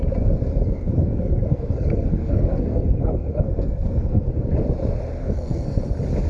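Steady, loud wind rumble on the microphone aboard a small boat at sea, with boat and water noise mixed in.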